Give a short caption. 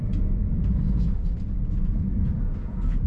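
Inside a VR commuter train on the move: steady low rumble of the running train.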